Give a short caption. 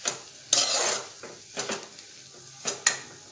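Grated carrot and radish with green chillies sizzling in hot mustard oil in an aluminium kadai.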